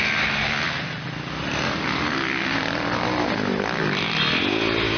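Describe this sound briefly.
Motocross bike engines revving hard and easing off over and over, the pitch rising and falling as the riders work the throttle through the track's jumps and corners.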